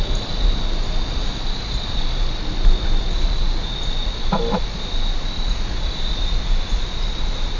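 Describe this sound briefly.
A chorus of insects trilling steadily at one high pitch, over a low steady rumble.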